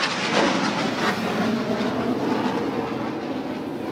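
BAE Hawk Mk132 jet passing overhead: a loud jet roar that falls in pitch and slowly fades as the aircraft moves away.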